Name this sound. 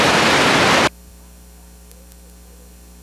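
tape static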